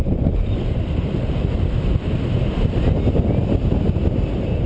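Wind buffeting the microphone of a camera on a paraglider in flight: a steady, loud low rumble of rushing air.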